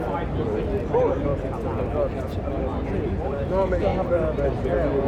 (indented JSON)
{
  "title": "Lunchtime crowds on beautiful day, Angel Ln, London, UK - Lunchtime crowds on a beautiful day",
  "date": "2022-05-17 12:33:00",
  "description": "Many come here to eat lunch beside the river, particularly on such a warm sunny day as this.",
  "latitude": "51.51",
  "longitude": "-0.09",
  "altitude": "18",
  "timezone": "Europe/London"
}